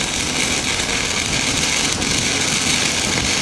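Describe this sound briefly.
Flux-core wire welder (Titanium 125) arc crackling steadily as a bead is run along a crack in a rotary cutter's steel deck.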